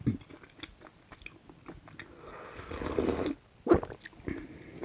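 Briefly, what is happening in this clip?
Close-miked mouth sounds of a person drinking ramen soup from a large glass: sips, gulps and swallows in irregular bursts, with sharp little clicks in between.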